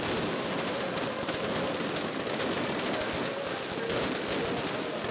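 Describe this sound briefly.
Large aerial fireworks display: many shells and crackling stars bursting at once, a dense, continuous crackle and banging with no pause.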